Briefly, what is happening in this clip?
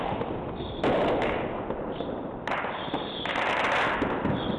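Fireworks going off all over a city at once.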